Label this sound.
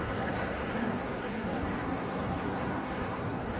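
butane torch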